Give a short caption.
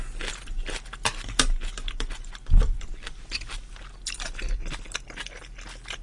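Close-miked chewing of boiled pork wrapped in kimchi, a steady run of wet smacks and crunches.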